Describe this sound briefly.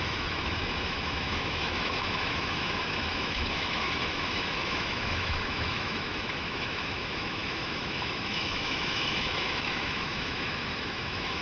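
Whitewater rapids rushing around a kayak, with paddle strokes splashing.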